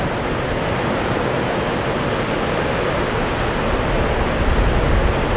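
Steady roar of wind and surf from the breaking waves below, with wind gusting against the microphone near the end.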